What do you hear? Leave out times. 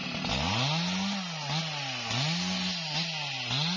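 Stihl MS 382 two-stroke chainsaw revved in several quick throttle blips.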